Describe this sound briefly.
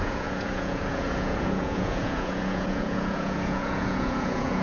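Outboard motor running steadily under way while high-speed trolling, a constant engine drone over the rush of water and wind on the microphone.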